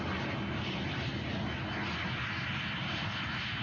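Early jet aircraft's engine running steadily as the plane moves along the runway: an even rushing noise over a low rumble, with a thin high whine.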